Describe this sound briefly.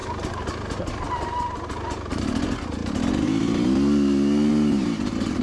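Dirt bike engine revving up and down as it is ridden over a rocky trail and up a hill, its pitch rising and falling many times.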